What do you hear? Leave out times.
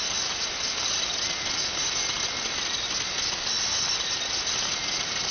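Ender 3 3D printer running a print: its stepper motors whine in shifting pitches as the print head moves, over the steady hiss of its cooling fans.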